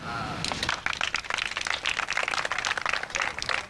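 A single sharp crack as a kick breaks a wooden board, followed from under a second in by a crowd clapping.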